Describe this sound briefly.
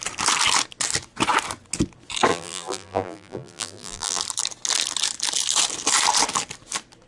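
An SPX hockey card box being slit open and foil card packs pulled out and torn open.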